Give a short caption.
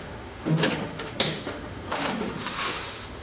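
Handling clatter as the rig is taken apart.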